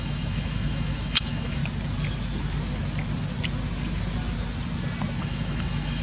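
Steady outdoor ambience: an even high-pitched hiss over a low hum, with one sharp click a little under one and a half seconds in and a fainter click about three and a half seconds in.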